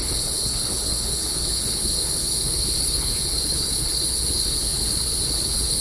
Mountain trail, Cicadas cry, Bird calls, Traffic Sound
Nantou County, Puli Township, 桃米巷11號, 11 August 2015